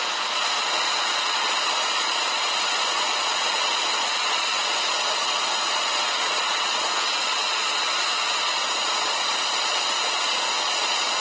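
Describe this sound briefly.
Gas torch burning steadily with an even, unbroken hiss as its flame is held into a ceramic melting dish.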